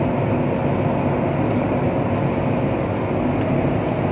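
Steady low rumbling background noise with a faint hum, even throughout, with no speech.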